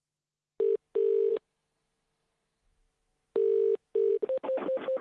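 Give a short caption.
Australian telephone ringback tone heard down the line: a double ring, a pause.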